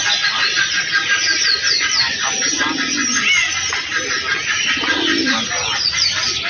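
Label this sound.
pigeon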